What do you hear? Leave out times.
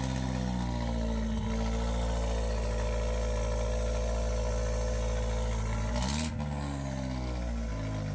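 2015 Fiat 500 Abarth's turbocharged 1.4-litre four-cylinder cold-starting, heard at the exhaust tip.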